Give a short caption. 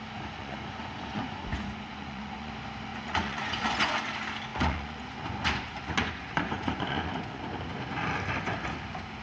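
Mack LE McNeilus rear loader garbage truck's diesel engine revs up and holds at a steady high speed to drive the packer.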